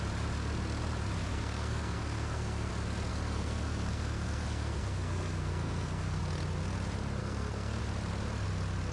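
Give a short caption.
An off-road vehicle's engine running steadily under way, a continuous low drone with a hiss over it.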